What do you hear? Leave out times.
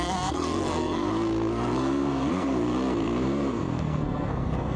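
Dirt bike engines heard from on board, revving up and dropping off again and again with throttle and gear changes.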